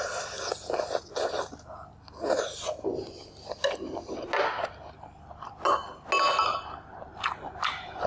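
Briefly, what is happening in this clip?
Close-up chewing and crunching of crispy fried noodles.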